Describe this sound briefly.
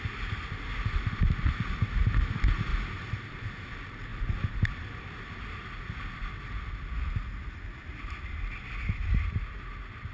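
Skis sliding and scraping over packed snow, with wind rushing over the microphone during a downhill run.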